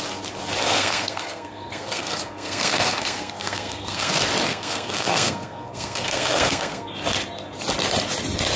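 Paper burger wrapper crinkling and rustling in irregular bursts as it is unfolded by hand, dying away near the end.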